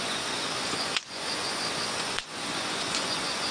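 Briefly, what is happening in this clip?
Hardwood bonfire crackling, with about a dozen sharp pops of burning wood at irregular intervals, over the steady rush of a mountain stream.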